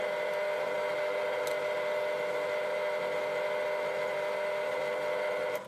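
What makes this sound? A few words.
electric motor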